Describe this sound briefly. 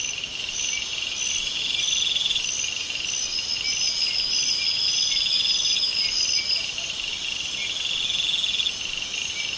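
Night insects, crickets, chirping in regular repeating bursts and trills over a steady high hiss.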